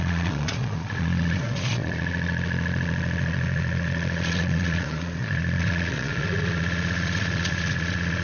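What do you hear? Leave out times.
Tractor diesel engine idling steadily.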